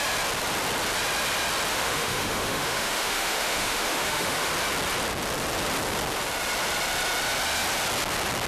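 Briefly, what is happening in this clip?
iFlight Nazgul5 5-inch FPV quadcopter's brushless motors and propellers whining in flight under a steady heavy hiss.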